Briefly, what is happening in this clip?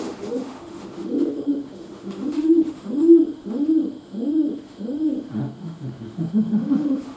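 A man's closed-mouth "mm" hums of enjoyment while chewing, each one rising and falling in pitch.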